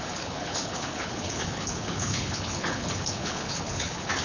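Rainwater dripping and pattering in irregular small taps over a low, steady rumble.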